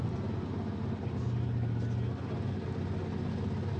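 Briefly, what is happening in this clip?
Supercharged Holden Commodore engine held at high revs with the rear tyres spinning through a burnout.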